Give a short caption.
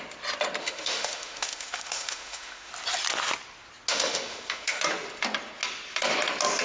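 Metal clicks, knocks and clatter from a stainless-steel lockbox drawer being opened and shut and a key being worked in its lock, over close clothing and hand rustle on a body-worn mic.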